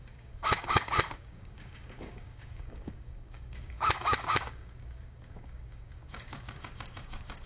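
Airsoft guns firing: two short, loud bursts of about four shots each, about three seconds apart. Later comes a longer, fainter string of rapid shots, about nine a second, lasting a couple of seconds.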